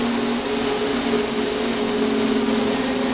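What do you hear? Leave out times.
A 450-size X8 multirotor, a quadcopter converted to eight motors, hovering: a steady buzz of electric motors and propellers, with several held humming tones over a hiss.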